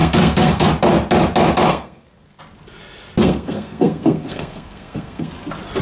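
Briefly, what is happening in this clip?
Hand hammer striking a rove punch, driving a copper rove down over a copper boat nail through a wooden rail.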